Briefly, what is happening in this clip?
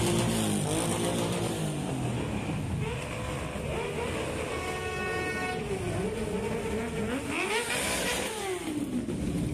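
A procession of motorcycles riding slowly past one after another, their engines rising and falling in pitch as riders blip the throttle.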